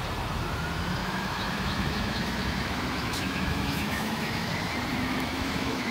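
Refuse truck's engine running down the street at a distance, a steady low drone. A faint higher whine slowly rises in pitch.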